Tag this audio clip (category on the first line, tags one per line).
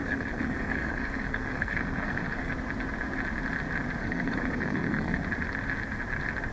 Soundscapes > Nature
data-to-sound
Dendrophone
field-recording
modified-soundscape
nature
phenological-recording
sound-installation
soundscape
weather-data